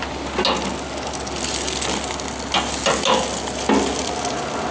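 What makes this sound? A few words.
aluminium foil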